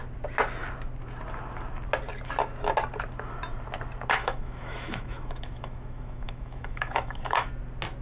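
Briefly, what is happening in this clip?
AA batteries being pulled out of and pressed into the plastic battery compartment of a Fisher-Price Sing & Spin Pablo toy: scattered clicks and knocks.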